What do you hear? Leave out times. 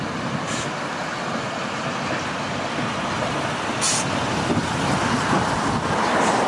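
Manx Electric Railway electric tram, motor car No. 33 hauling two open trailers, running along the track past the listener: a steady rumble of wheels and motors that swells as the cars draw close, with a few brief high clicks.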